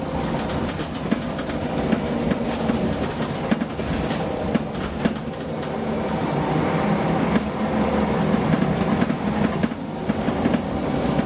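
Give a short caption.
Scania L94UB bus's nine-litre five-cylinder diesel heard from inside the saloon, pulling hard while under way, its note climbing and dropping back several times as the ZF automatic gearbox changes gear. The body and fittings rattle throughout, and the engine sounds a bit rough.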